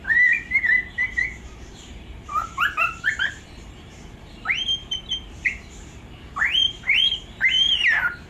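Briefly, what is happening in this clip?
Cockatiel singing: a long run of short whistled notes, many sliding sharply up or down in pitch, with a few longer rising whistles, in bursts separated by brief pauses.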